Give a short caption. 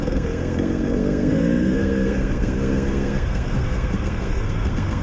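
Off-road motorcycle engine running on the trail, its pitch rising and falling with the throttle.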